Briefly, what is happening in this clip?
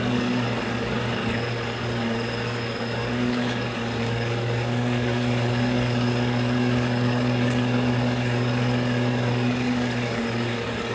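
Bissell vacuum cleaner running with a steady motor hum and high whine over the rush of air as a hose attachment sucks at a shag rug.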